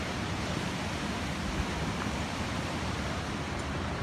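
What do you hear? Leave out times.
Sea surf breaking on the rocks at the foot of a cliff, a steady wash, mixed with wind.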